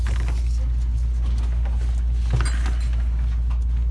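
Steady low electrical hum with a few faint light clicks, one about half a second in and a sharper one about two and a half seconds in.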